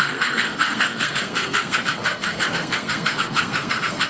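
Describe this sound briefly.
Live-steam garden-scale Hunslet Waril class locomotive running under steam, its exhaust made audible by a fitted Summerlands Chuffer: a rapid, even chuffing beat over a steady hiss.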